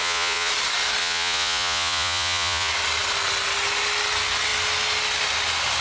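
Corded electric hedge trimmer running continuously, its reciprocating blades clipping through a dense shrub, with a steady motor hum and a constant hiss.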